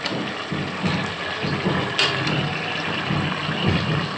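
A pot of chicken and freshly added chopped tomatoes frying in oil on the stove: a steady low rumble and hiss, with one sharp click about two seconds in.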